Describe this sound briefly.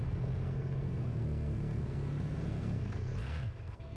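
Motorcycle running at riding speed, heard from on board as a loud, steady low rumble.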